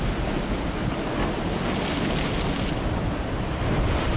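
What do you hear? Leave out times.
Sea surf breaking and washing against rocks in repeated surges, with wind buffeting the microphone.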